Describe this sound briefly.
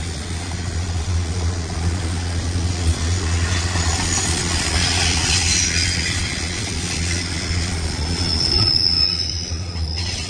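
Double-stack container train of well cars rolling past close by: a steady low rumble of wheels on rail.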